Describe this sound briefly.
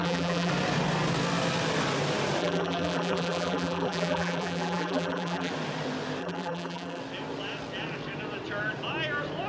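A pack of 358 dirt modifieds racing, their 358-cubic-inch V8 engines running loud and continuous. The loudness dips and swells as the field goes around the track.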